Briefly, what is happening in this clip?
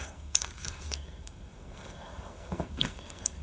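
Hard plastic pieces of a 3x3x5 twisty puzzle clicking and clacking as they are handled and fitted together, in scattered, irregular sharp clicks with quiet gaps between.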